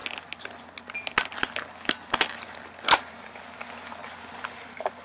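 Metal clasp on a black handbag being worked open and shut, a run of sharp clicks and snaps, the loudest about two and a half seconds in, with rustling as the bag is handled.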